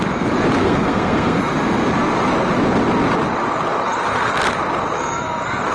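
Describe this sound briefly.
On-board sound of an Xray T4 electric RC touring car lapping at speed.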